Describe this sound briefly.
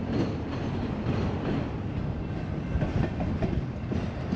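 Autorack freight cars rolling past on a curve, their steel wheels giving a steady rumbling clatter over the rails.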